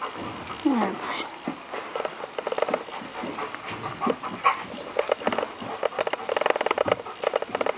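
Rustling and scuffling of a quilted dog bed and a leash as a small, frightened dog shifts and climbs off it, with a short falling whine from the dog about half a second in.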